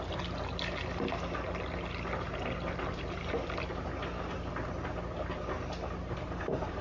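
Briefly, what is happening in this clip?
Liquid poured into a small metal saucepan of cut beets over a steady low hum, with a few sharp clinks of a measuring spoon against the pan.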